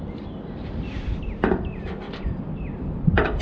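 Knocks and clatter of a wooden mounting bracket and steel bolt hardware being handled and set down on a shipping container's steel roof, with a single louder knock about three seconds in.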